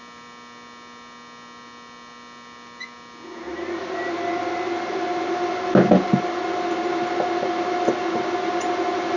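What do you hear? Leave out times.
A handheld electric tool held on transistor leads runs with a steady buzz.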